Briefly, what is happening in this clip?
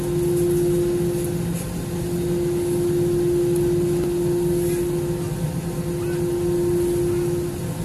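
Airbus A330 taxiing after landing, heard from inside the passenger cabin: a steady jet engine and cabin hum with one constant mid-pitched drone tone.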